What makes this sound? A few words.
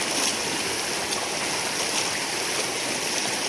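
rushing water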